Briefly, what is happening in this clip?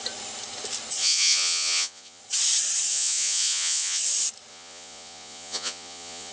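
Steady machine hum made of several even tones with a high whine above them.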